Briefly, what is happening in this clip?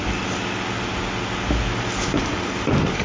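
Scattered light clicks and knocks of metal parts being handled as an outboard lower unit's driveshaft is turned and a housing is worked down onto the gearcase, over a steady hum.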